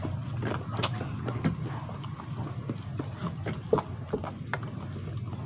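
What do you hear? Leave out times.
Close-up eating sounds of chicken feet adobo being chewed and sucked off the bone: wet lip smacks and small sharp clicks at irregular intervals, over a steady low hum.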